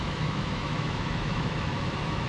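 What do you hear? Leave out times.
Baileigh bead roller running steadily as a 16-gauge aluminum panel is fed through its dies to roll a joggle step.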